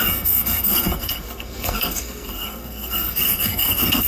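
Twisted-wire tube brush scraping back and forth inside a rusty steel shaft tube of a snowmobile suspension skid, scouring out loose rust. Irregular rasping strokes, thinning to a quiet lull in the middle and picking up again toward the end.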